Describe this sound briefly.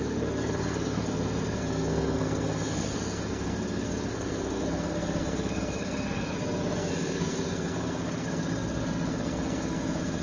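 Stationary Hankyu 3000-series electric train humming steadily, its auxiliary machinery and rooftop air-conditioner units running while it stands. Short bursts of hiss come several times.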